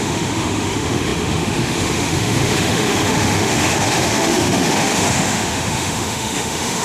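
Ocean surf washing and breaking on the beach, a steady rush of water that swells louder about halfway through and then eases.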